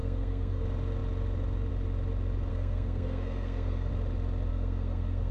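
BMW R 1200 GS motorcycle's boxer-twin engine running at steady revs, with no change in pitch or level.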